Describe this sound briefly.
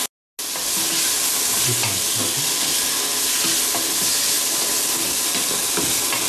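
Tomato pieces, onions and curry leaves sizzling in hot oil in a steel pan while being stirred, with a steady loud hiss and scattered clicks and scrapes of the utensil against the pan.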